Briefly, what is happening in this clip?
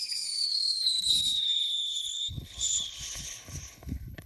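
Piccolo Pete whistling fireworks.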